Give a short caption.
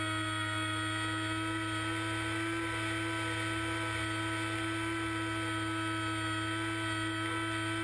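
Onboard recording of a ParkZone Icon A5 RC plane's electric motor and propeller running at a steady whine, its pitch creeping slightly higher through the flight, with a low rumble of wind on the microphone underneath.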